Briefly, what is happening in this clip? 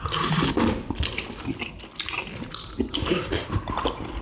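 Close-up eating sounds of tteokbokki and fried chicken being eaten: irregular chewing and mouth noises.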